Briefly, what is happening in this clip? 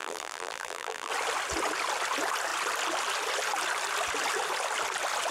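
Shallow stream running over stones and under the edge of shore ice: a steady rush of water with many small splashes and bubble pops.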